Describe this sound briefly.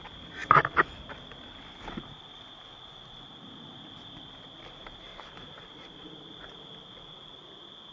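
Footsteps walking over rough ground with a steady chorus of crickets chirping.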